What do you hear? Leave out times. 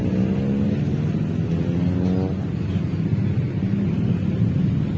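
Steady low rumble of a container freight train running away down the track.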